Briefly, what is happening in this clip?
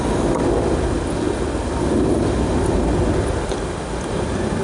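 Hands working soil and handling small plastic plant pots while transplanting seedlings.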